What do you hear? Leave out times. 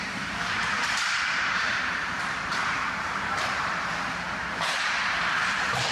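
Ice hockey play.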